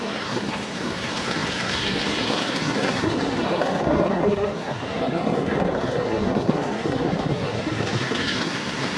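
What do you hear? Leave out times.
CSX double-stack intermodal train passing.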